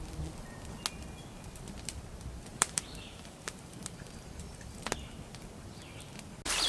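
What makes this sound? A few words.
campfire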